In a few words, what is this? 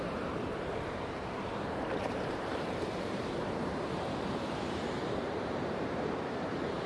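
river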